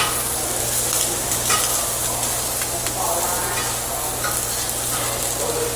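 Lamb chops sizzling on a tabletop barbecue grill plate, a steady frying hiss with a few light clicks, over a constant low hum.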